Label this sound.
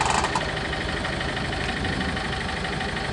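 crossing bell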